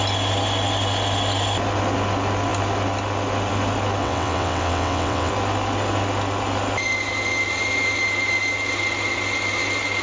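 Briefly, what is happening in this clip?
A few light metal clinks as steel lathe chuck jaws are handled.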